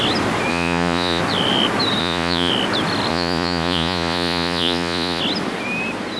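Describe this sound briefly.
Small birds chirping.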